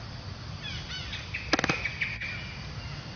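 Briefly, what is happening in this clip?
Short high-pitched animal calls and quick chirpy trills over a steady low rumble.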